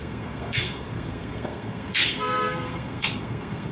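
Sketch pen tapping and drawing on paper strips: three sharp taps about a second apart over a faint background hum.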